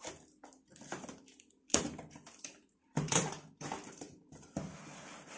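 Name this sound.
box cutter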